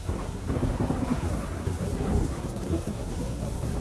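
Heavy rain falling with low rumbling thunder, a dense steady noise with a deep rumble underneath.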